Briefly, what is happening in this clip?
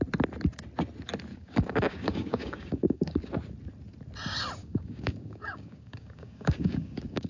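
Irregular hard plastic clicks and knocks as a purple plastic toy juice cup is jiggled against a baby doll's plastic mouth.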